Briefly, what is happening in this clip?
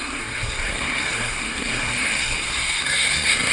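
Off-road motorcycle engine running steadily while riding along a dirt trail, with wind rumble on the microphone and three sharp knocks along the way.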